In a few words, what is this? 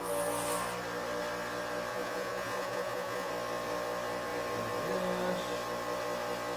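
grinder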